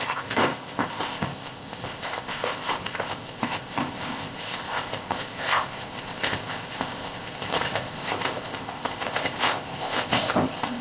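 Light clicks, taps and rustles of a fork against a plastic food container while eating, with a few sharper clicks, the loudest about five seconds in, and a run of small ticks near the end.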